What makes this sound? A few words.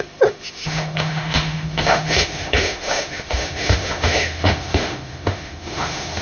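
baby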